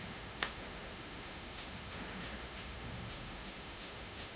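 Small scissors snipping through the denim of black jeans at the knee, cutting a slit: one sharp snip about half a second in, then a run of quick short snips.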